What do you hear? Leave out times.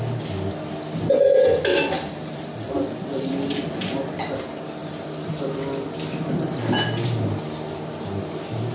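Tap water running steadily into a ceramic washbasin while a green parakeet bathes in the stream, splashing as it flaps its wings.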